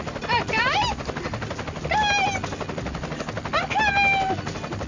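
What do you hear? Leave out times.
Rapid, steady chopping of a helicopter rotor sound accompanying a toy helicopter being swooped through the air. Over it, a voice gives four squeals that slide down in pitch.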